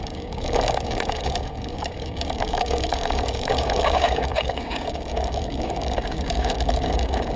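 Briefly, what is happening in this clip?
Road bicycle climbing at walking-pace speed, heard through a bike-mounted camera: a steady low wind rumble on the microphone and tyre noise on asphalt, with a few sharp clicks and rattles from the bike.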